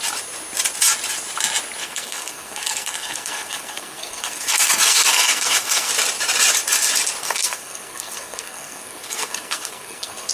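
Handling noise as a polystyrene foam hull is worked with a metal spoke shaft through it: light scratching and scattered clicks, with a denser stretch of scratching from about five seconds in to nearly eight.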